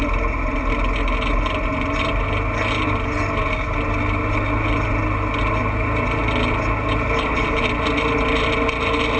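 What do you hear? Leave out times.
Off-road vehicle's engine running at a steady speed while driving, with a steady low rumble underneath.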